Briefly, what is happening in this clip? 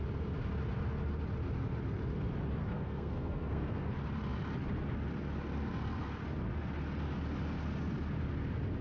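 Go-kart's small petrol engine running loud and continuous under the driver as the kart laps the track, its pitch rising and falling.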